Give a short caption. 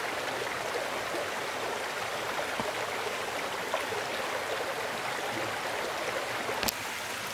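A stream running, a steady rush of flowing water.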